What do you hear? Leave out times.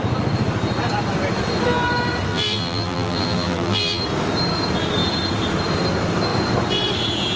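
Street traffic noise with vehicle horns sounding several times.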